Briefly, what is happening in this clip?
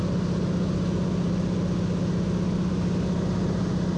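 Single-engine propeller airplane in flight, heard from inside the cockpit: the engine and propeller make a loud, steady drone with a strong low hum.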